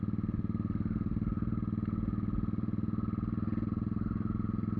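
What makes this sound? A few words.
motorcycle engine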